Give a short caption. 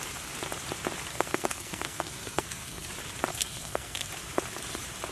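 Steady rain falling on forest leaves and ground: an even hiss dotted with many sharp drop ticks.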